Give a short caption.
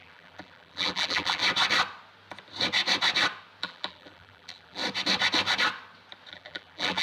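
Metal file crowning an acoustic guitar's metal fret, scraping quickly back and forth through a steel fret protector.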